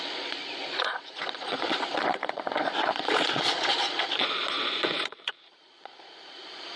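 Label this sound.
rustling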